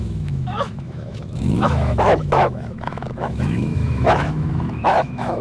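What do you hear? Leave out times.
A large dog growling, a low, continuous rumble that wavers up and down in pitch, with several short sharp sounds over it.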